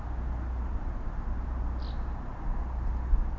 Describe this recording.
Listening to the soundscape at the recycling centre. Great drone/hum from Irish cement across the road. #WLD2018